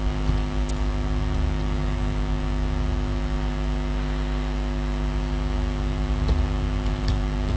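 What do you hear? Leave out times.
Steady electrical mains hum with many evenly spaced overtones, a constant drone picked up by the recording. A few faint clicks from a computer keyboard are heard over it.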